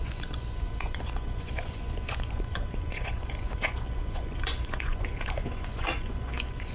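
A person chewing macaroni pasta close to a lapel microphone, with faint irregular clicks and taps of a fork against a ceramic plate.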